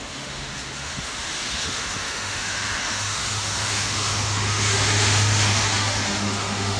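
A motor vehicle passing on a wet road: tyre hiss swelling over a steady engine hum, loudest about five and a half seconds in.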